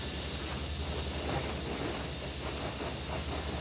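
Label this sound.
air equipment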